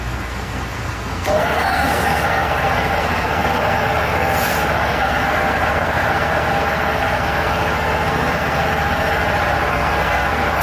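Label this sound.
shop machine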